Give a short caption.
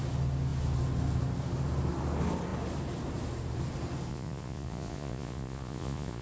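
Amtrak Pacific Surfliner passenger train rolling past at close range.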